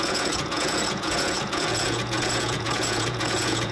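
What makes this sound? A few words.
stitching machine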